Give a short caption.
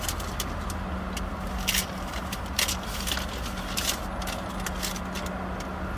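Road traffic passing slowly, heard from inside a car's cabin over a steady low rumble and hum.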